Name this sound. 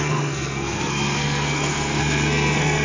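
tractor engine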